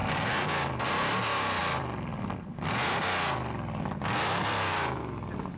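1935 Chevy pickup's hot-rodded V8, with a big Crane cam and a straight-piped 2-inch stainless exhaust with turbo tubes, revved hard four times. The pitch rises and falls back between blips.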